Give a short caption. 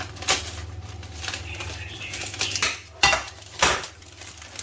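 Gloved hands handling potted houseplants: knocks and clatter of plant pots and rustling plastic plant sleeves.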